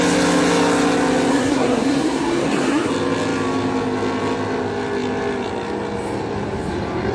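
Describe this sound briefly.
Engines of several race boats running at racing speed, a loud steady multi-toned drone.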